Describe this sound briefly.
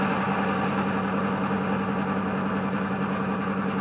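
Bachmann Class 55 Deltic model's DCC sound decoder playing the idle of its Napier Deltic diesel engines through a fitted EM2 speaker, a steady drone that cuts off sharply above the higher notes.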